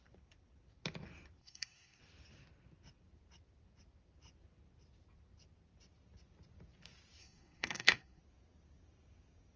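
Colored pencil scratching across textured paper in a few short bursts of light shading, with faint ticks between them and one sharp knock about seven and a half seconds in.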